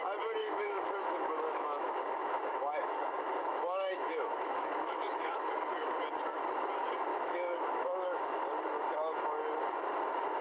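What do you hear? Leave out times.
Indistinct, muffled voices under a steady loud hiss, with a thin, tinny sound and no low end; the words cannot be made out.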